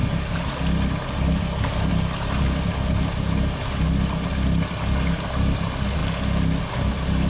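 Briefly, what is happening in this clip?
Kohler 5E marine generator running, its wet exhaust discharging raw cooling water from a hull outlet: a steady low engine drone with water splashing onto the water below. The stream shows the raw-water cooling flow is working.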